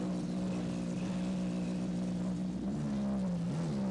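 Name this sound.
motorcycle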